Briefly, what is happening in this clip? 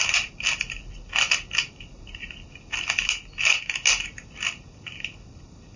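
Plastic Meilong 3x3 speedcube being turned fast during a timed solve.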